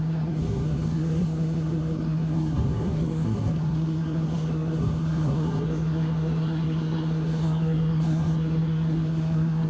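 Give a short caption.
A vehicle engine running steadily at one unchanging pitch.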